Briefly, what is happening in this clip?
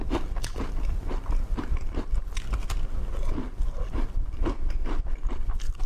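Biting and chewing a crispy sesame-coated biscuit: a quick, uneven run of sharp crunches and crackles.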